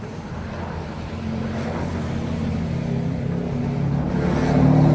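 A motor vehicle engine running with a low hum that grows steadily louder, loudest near the end.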